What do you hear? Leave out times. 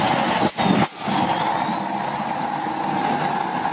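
Steady vehicle noise, engine and road.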